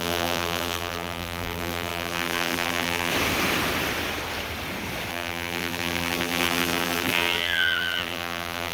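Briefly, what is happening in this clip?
Small lake waves breaking and washing up on a sandy shore.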